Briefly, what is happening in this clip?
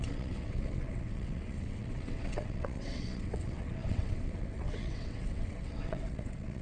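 Wind buffeting the microphone of a GoPro on a moving fixed-gear bike, with steady low rumble from the tyres rolling on asphalt. A few sharp clicks and rattles from the bike come through now and then.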